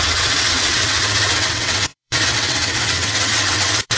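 Steady low hum and hiss of room noise, broken twice by brief complete dropouts in the audio.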